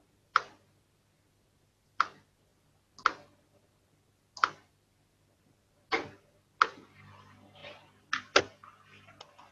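Computer mouse clicking: about eight sharp single clicks at irregular intervals, a pair close together near the end, with faint rustling of handling between the later clicks.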